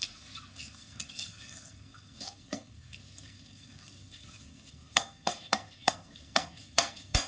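A perforated metal spoon stirs and scrapes a thick tomato-and-chilli masala sautéing in oil in a metal kadai, with a faint sizzle of frying. From about four and a half seconds in, the spoon knocks against the pan in quick clicks, about three a second.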